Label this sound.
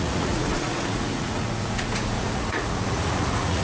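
vehicle engine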